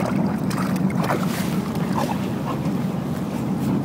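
A golden retriever digging at a shallow muddy puddle, with wet splashing and sloshing of mud and water, in irregular short bursts.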